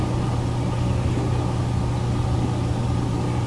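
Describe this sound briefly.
A steady low machine hum with faint higher steady tones, unchanging throughout.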